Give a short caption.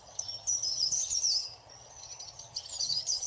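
Songbirds singing.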